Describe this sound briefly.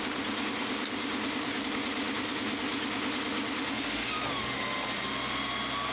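Garbage truck's engine running with its hydraulic cart tipper working.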